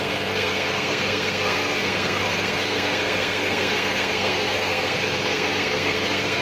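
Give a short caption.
Band sawmill running steadily while its blade saws a large albasia (sengon) log into boards.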